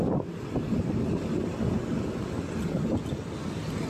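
Wind buffeting the microphone of a moving motorcycle, over a steady rumble of engine and road noise.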